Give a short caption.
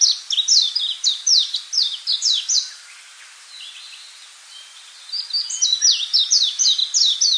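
A songbird singing long, rapid trills of high, downward-sweeping notes in three bouts.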